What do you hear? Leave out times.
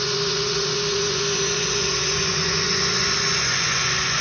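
Diode laser cutter cutting through thin plywood: its stepper motors and fans give a steady whine over a high hiss.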